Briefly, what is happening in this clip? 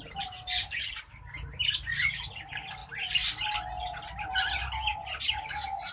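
Small caged finches, a green singing finch and a black-throated canary, chirping and singing short high phrases over and over, with wing flutters as they hop and fly about the wire cage.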